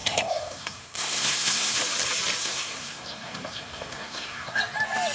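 A hiss cuts in suddenly about a second in and fades after about two seconds. Short clucking calls of chickens come near the start and again near the end.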